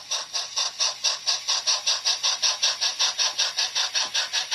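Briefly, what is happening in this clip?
Model steam locomotive sound decoder on a Bachmann On30 Climax, heard through its small onboard speaker.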